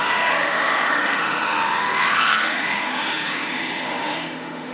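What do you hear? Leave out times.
Surface planer (jointer) cutting the edge of a board fed along its fence.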